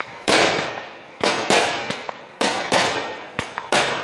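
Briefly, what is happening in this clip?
Aerial fireworks going off in a steady volley.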